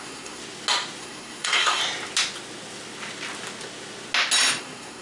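A handful of separate sharp clicks and clinks of kitchen utensils and cookware being handled, about a second apart, with a quick double knock about four seconds in.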